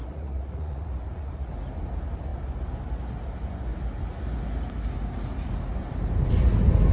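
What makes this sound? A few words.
vehicle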